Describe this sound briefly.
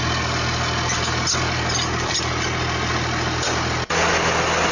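A vehicle engine idling steadily with a low, even hum.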